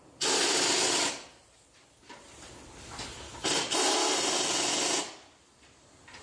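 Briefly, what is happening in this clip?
Air-powered wrench on an exhaust flange, running the 17 mm nuts down onto the spring bolts that hold the pipe joint together.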